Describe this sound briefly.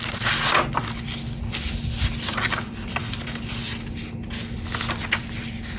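Pages of a handmade junk journal being turned one after another by hand.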